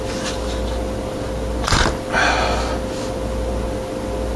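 A single sharp plastic clack about two seconds in, followed by a brief scraping rustle, as a head-worn magnifier visor is set down on the table.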